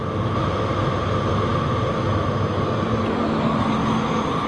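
Philips P99 cylinder vacuum cleaner running steadily, its motor and rushing air making a loud, even drone. A low hum joins in a little past halfway.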